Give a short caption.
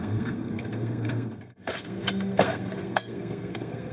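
Mechanical workshop noise.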